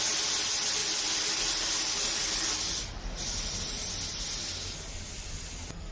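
Compressed air hissing from an air hose held at a truck tyre, cutting out briefly about two and a half seconds in and stopping about five and a half seconds in, over a low steady hum.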